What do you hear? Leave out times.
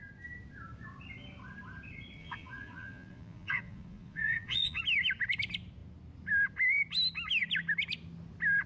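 White-rumped shama (murai batu) singing loudly in bursts of varied phrases: fast trills, sharp whistles and buzzy rattles, separated by short pauses.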